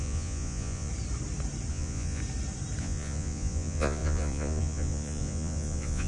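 Outdoor ambience with a steady low rumble of wind on the microphone and a faint high hiss; a short clatter of clicks about four seconds in, with a few faint ticks after it.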